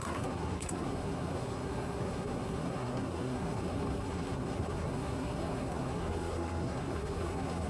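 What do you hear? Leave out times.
3-ton Ducane R-410A air-conditioning condensing unit running: a steady compressor and fan hum.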